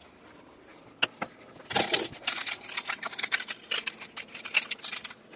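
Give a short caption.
Moon Shade portable awning being put up: its fabric rustling as it is pulled out and its metal poles clicking and clinking as they are fitted.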